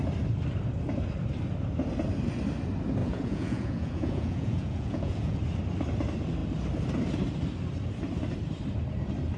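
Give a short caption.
Double-stack intermodal freight train passing close by: a steady, loud rumble of steel wheels on rail with scattered clicks and knocks from the wheels and cars.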